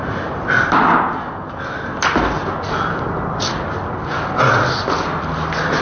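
Sneakers stepping and thudding on stone stairs and a hard landing, several sharp knocks with two louder thuds, one about half a second in and one about four and a half seconds in.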